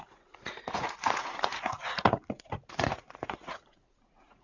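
Plastic mailing bag rustling and crinkling as a boxed item is pulled out and handled, with small clicks of the packaging; it stops shortly before the end.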